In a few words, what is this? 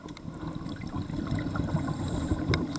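scuba bubbles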